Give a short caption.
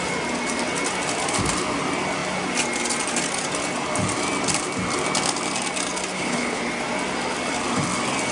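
Shark upright vacuum running with its brushroll spinning, pushed back and forth over carpet: a steady high motor whine over a constant rushing noise, with scattered clicks and rattles as small debris is sucked up.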